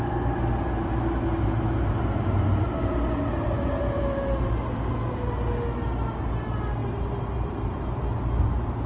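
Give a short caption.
Running sound aboard a JR East E233-3000 series motor car with a Hitachi IGBT-VVVF inverter and MT75 traction motors. The inverter whine falls steadily in pitch over the rumble of the wheels as the train brakes.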